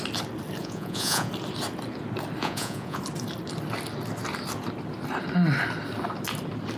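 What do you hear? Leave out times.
Chewing a fried crab rangoon: crisp crunching clicks scattered throughout as the wrapper is bitten and chewed.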